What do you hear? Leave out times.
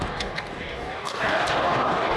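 Badminton shoes squeaking and footfalls on the court mat, with a few sharp knocks and a low crowd murmur behind.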